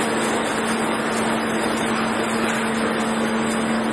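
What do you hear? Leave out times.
Wire and cable extrusion line machinery running.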